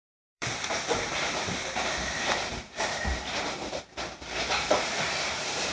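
Steady room hiss with a few faint clicks and light knocks, starting abruptly just after the opening silence.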